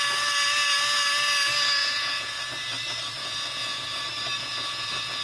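Daiwa Seaborg 400J electric fishing reel's motor winding braided line onto its spool at high speed: a steady high-pitched whine that softens a little about two seconds in.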